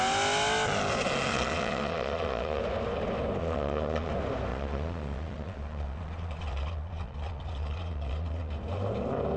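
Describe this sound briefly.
Cammed LS3 V8 exhaust of a Holden Commodore at highway speed, with wind rush. It holds a low steady drone.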